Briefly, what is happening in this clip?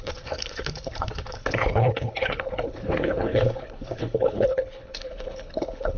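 Muffled underwater sound from an action camera in its waterproof housing: water swirling and gurgling around it as the diver swims.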